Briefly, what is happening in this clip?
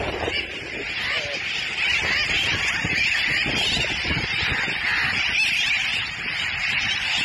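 A large flock of terns calling as they wheel overhead above their nesting cay: many overlapping cries forming a continuous din.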